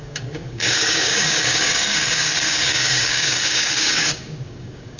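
Cordless electric ratchet running in two bursts, spinning out an alternator mounting bolt: a long run of about three and a half seconds starting about a second in, and a second run starting near the end.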